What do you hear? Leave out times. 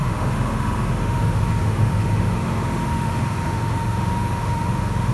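Petrol-hydraulic miniature railway locomotive's engine running steadily, heard from the cab, with a thin steady whine above the low engine note.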